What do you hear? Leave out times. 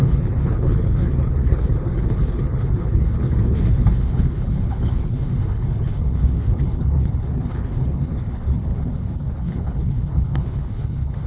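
Low, steady road rumble inside a moving car's cabin.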